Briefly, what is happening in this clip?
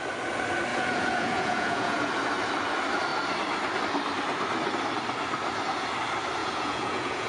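A train passing at speed on the rails.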